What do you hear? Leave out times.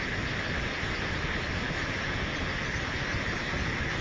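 Steady, even background hiss with no other sound in it: the recording's noise floor between narrated lines, with no handling of the film rolls audible.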